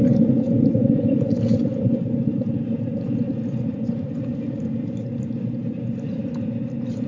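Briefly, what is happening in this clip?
Steady hum of a Green Mountain Grills pellet grill's fan running with the lid open, with a few faint scrapes of a spoon against the aluminium tray as the queso is stirred.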